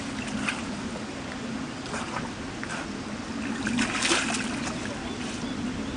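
Brown bear drinking from a stone water trough, lapping and sloshing the water in short irregular splashes, the loudest about four seconds in, over a steady low hum.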